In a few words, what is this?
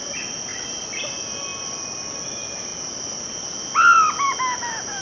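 frogmouth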